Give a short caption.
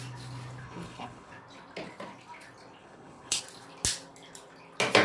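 A small plastic parts bag crinkling and rustling as it is handled.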